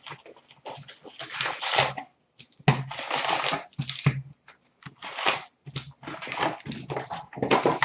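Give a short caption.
Plastic wrap and foil card-pack wrappers being torn and crinkled by hand as boxes of hockey cards and their packs are opened, in irregular bursts with short gaps.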